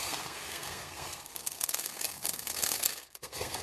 Captured using a Røde NT2000 set to its omni configuration and a Zoom H6 recorder.
Cutting and some denoising in iZotope RX7.
Recorded as part of my "One sound per day 2018"-project.
Would love to hear what you're using it for.